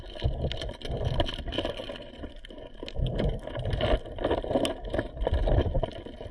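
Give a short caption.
Muffled underwater noise picked up by a submerged camera.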